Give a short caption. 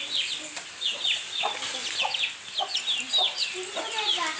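Country chicks peeping constantly in short, high, falling chirps as they feed, with lower clucks from the hens underneath.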